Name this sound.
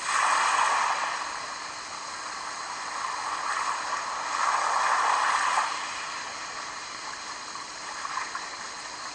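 sea waves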